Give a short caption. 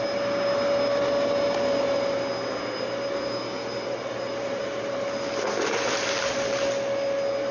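Dyson DC14 upright vacuum cleaner running on carpet.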